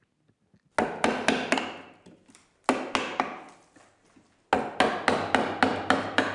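A round wooden carver's mallet striking a carving gouge into a wooden figure: a run of sharp wooden knocks, about four a second, starting about half a second in.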